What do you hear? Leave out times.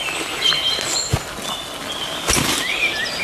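Small birds chirping and singing in many short calls.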